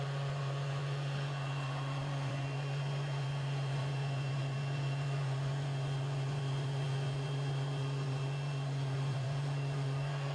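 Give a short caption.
Parkside PEXS 270 C3 270 W random orbital sander running with no load, a steady motor whine.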